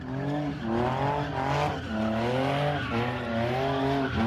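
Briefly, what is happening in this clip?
Nissan 350Z's V6 engine revving hard, its pitch rising and falling over and over as the car does donuts. The rear tyres squeal and spin against the pavement throughout.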